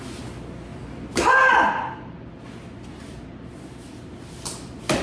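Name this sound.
martial arts shout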